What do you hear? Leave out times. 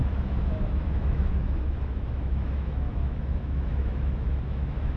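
Harbour ferry underway: the engine's steady low drone, with wind buffeting the microphone and water rushing past the hull.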